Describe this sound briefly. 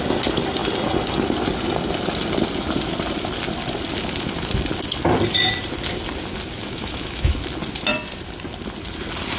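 Beaten eggs frying in hot oil in a stainless steel skillet, a steady sizzle.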